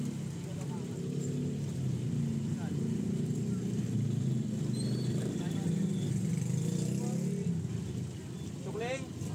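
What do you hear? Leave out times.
A steady low mechanical rumble, like a running engine, under people talking in the background.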